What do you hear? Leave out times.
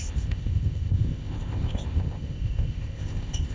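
Small bulldozer's diesel engine running.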